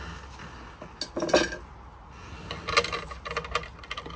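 Metal kebab skewer and serving dishes clinking and scraping as kebab pieces are slid off the skewer onto a platter: a short clatter about a second in, then a string of separate clinks a little later.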